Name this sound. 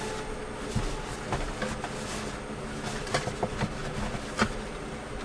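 handling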